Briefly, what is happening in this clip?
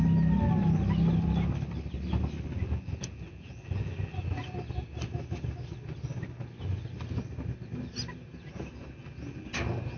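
Chick peeping faintly as it hatches out of its shell in an egg incubator, over a steady thin high whine.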